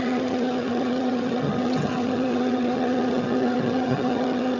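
Steady hum of a running Nicolet Pro 32 digitizing oscilloscope, one low steady tone with fainter tones above it. A few faint soft knocks come about two seconds in and again near the end.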